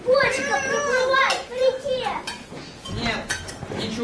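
Children's voices, with spoons clinking against metal bowls a few times.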